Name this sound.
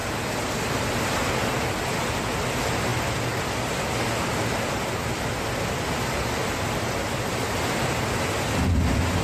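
rain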